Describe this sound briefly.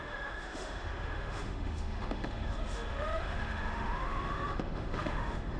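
Traxxas Summit RC monster truck driving, heard up close from on board: its electric motor and gearbox whine, rising and falling with the throttle, over a rumble of tyres on the hard floor.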